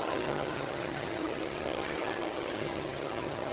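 Gimson Woolf compound steam beam engines running together, a steady dense mechanical noise with no distinct beat.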